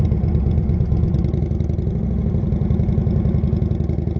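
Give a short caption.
Cruiser motorcycle engine running steadily at road speed, heard from on board the bike.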